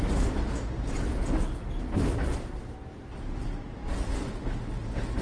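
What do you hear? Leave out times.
Tatra T3 tram running along the track, heard from inside the car: a steady low rumble of wheels on rails, with rattling and clatter from the car.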